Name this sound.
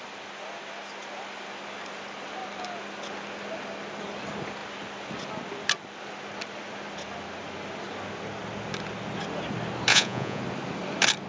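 street ambience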